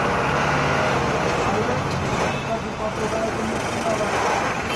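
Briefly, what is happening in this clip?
Inside an Ashok Leyland Stag minibus moving through traffic: its engine running under road noise, with people talking.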